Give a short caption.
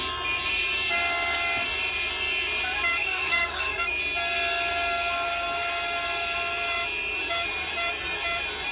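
A long line of stopped cars honking their horns together, several held horns of different pitches overlapping without a break: a traffic jam of impatient drivers.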